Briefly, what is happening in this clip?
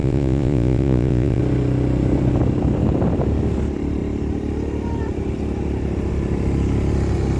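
Quad bike engine running steadily while riding over sand dunes.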